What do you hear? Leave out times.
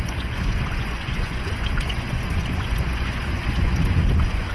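Wind buffeting the microphone outdoors: a gusting low rumble over a steady hiss.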